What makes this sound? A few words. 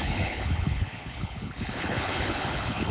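wind and waves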